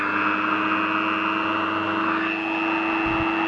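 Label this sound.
rotary tool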